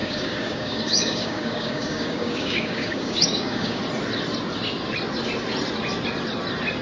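Birds chirping over a steady outdoor background hiss, with two louder rising chirps about a second in and again about three seconds in, and many fainter short chirps throughout.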